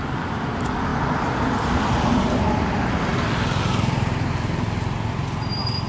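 Passing motor traffic: a vehicle's steady noise swells to a peak near the middle and fades away.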